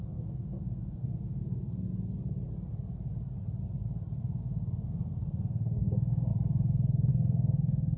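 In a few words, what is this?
vehicle engine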